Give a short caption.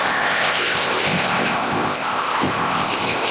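Model railway train running on the layout's track.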